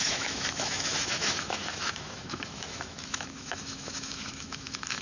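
Footsteps crunching over shells and stones on an exposed shore, a dense scatter of small sharp clicks and crackles. A faint low hum fades in and out twice.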